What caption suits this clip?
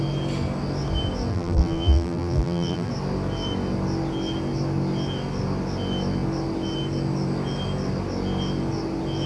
Sound effects > Other mechanisms, engines, machines
Parabolic antenna ambience
recorded at Medicina Radio Observatory with zoom h6